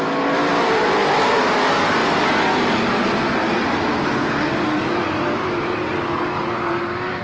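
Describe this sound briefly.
A pack of dirt-track stock cars racing past, their engines running loud and continuous, with their pitch wavering up and down as the cars go by.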